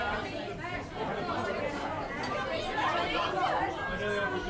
The Cove Inn Public House Portland Dorset UK